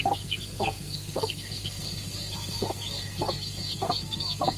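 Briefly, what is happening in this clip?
Newly hatched chicks peeping over and over.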